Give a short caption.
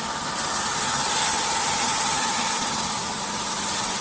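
Automatic CNC wood-turning lathe running and working a wooden blank.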